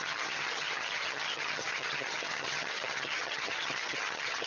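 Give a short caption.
Audience applauding, a dense, steady clapping of many hands, at the close of a poem reading.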